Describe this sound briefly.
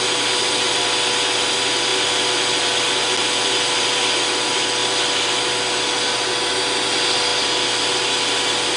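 DC lift-start TIG welding arc from a Forney Easy Weld 180 ST running at about 95–100 amps: a steady hiss as a fillet bead is laid with 3/32-inch filler rod.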